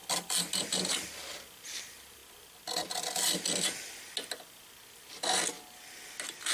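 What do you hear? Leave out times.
Hand scribe scratching on tool steel as it traces around a knife pattern to mark out the blank.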